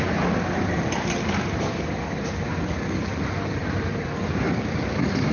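City street ambience heard from above: a steady hum of passing traffic, with scattered small clicks and a short louder knock about five seconds in.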